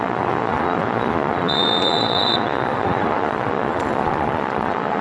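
A referee's whistle blown once, a short clear tone of just under a second about two seconds in, over steady outdoor background noise.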